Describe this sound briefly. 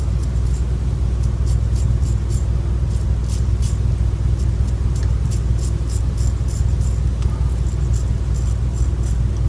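7/8 straight razor (Riccardo Tonarini Lobster) shaving the upper lip in short, quick strokes, each stroke a faint crisp scrape through lathered stubble, many in a row, over a steady low hum.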